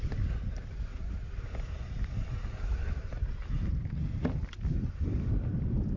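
Wind buffeting the microphone over the low rumble of a mountain bike rolling on a rough trail, with a few sharp rattles and knocks from the bike, the strongest about four and a half to five seconds in.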